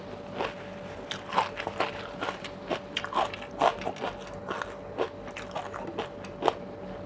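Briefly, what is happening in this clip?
A person chewing crunchy food close to a clip-on microphone.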